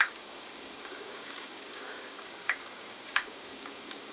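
Four faint, short plastic clicks, spread over a few seconds, from fingers working the battery and memory-card compartment door of a Canon compact camera as it is being pried open; otherwise near silence.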